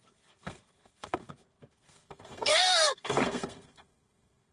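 Soft wooden knocks and thunks from a wooden box, with a short high-pitched, wavering sound about halfway through, followed by a few more knocks.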